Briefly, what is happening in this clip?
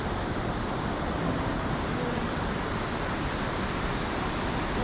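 Steady roar of rushing water from Kegon Falls, a large waterfall: an even, unbroken hiss with no breaks.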